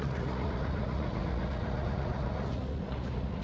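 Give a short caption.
Scania L94UB bus heard from inside the saloon: the diesel engine and ZF automatic gearbox whine while the bus drives, the pitch rising and falling several times as it speeds up, changes gear and slows.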